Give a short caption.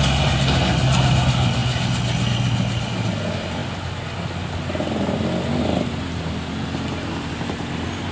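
Road traffic on a steep, wet mountain hairpin: motorcycle and car engines running as they pass close by.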